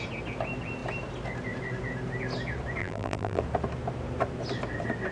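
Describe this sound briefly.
Small songbirds trilling and chirping.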